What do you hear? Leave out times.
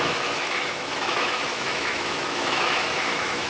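A 24-inch plastic grinder (granulator) chewing scrap plastic fed into its hopper: a loud, dense, continuous crackle of the plastic being cut, over a steady machine hum.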